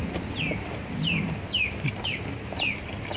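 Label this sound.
bird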